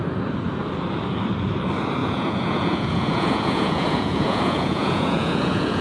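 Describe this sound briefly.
Clayton & Lambert Model 238 brass gasoline blowtorch burning.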